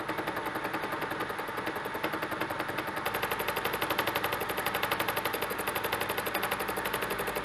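Milling machine cutter taking an interrupted cut on a block of magnetic, stainless-like steel, with a rapid, even, repeating clatter of the cutting edge striking the metal.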